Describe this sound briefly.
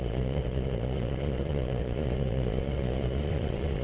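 Helicopter engine and main rotor running in steady cruise flight, heard from inside the cabin as a loud, unchanging low drone.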